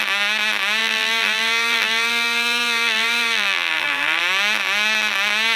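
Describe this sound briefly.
Cox .049 Black Widow two-stroke glow engine running at high speed with a high, steady buzz.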